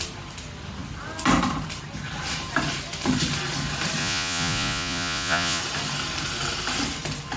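Potatoes and carrots sizzling quietly in a frying pan as they are stirred with a metal utensil. The sizzle grows stronger from about three seconds in. A sharp clack of the utensil on the pan about one and a half seconds in is the loudest sound, with a few lighter clicks after it.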